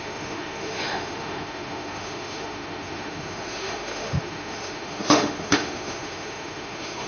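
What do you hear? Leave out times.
A steady, high-pitched whine held on one tone.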